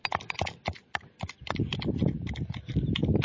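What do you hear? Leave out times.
Stone pestle pounding and grinding tomato chutney in a stone mortar.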